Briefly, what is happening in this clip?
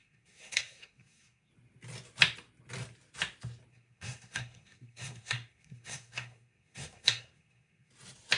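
Kitchen knife chopping a white onion on a wooden cutting board.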